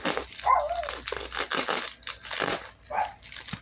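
Plastic bubble wrap being crinkled and torn open by hand: irregular crackling rustles, uneven in strength.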